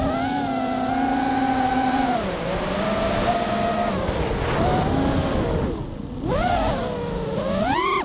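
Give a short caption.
Lumenier QAV-R racing quadcopter's brushless motors and propellers running on 6S LiPo power, heard from the onboard camera: a whine whose pitch rises and falls with the throttle.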